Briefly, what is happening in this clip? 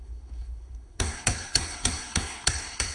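Hammer striking a hand impact screwdriver to break loose a stuck, half-stripped screw in a 1976 25 hp Evinrude outboard's lower unit gearcase.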